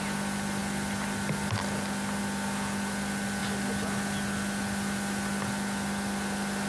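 Steady electrical hum with hiss underneath, with a few brief clicks about one and a half seconds in and near the end.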